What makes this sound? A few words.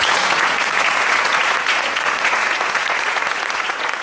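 applause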